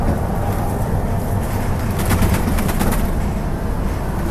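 Inside a moving LiAZ 6213.22 articulated city bus: a steady low drone of engine and road noise, with a short run of rattling clicks about halfway through.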